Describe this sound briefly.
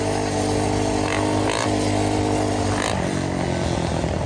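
Dirt bike engine running at steady revs while the bike is held up in a wheelie.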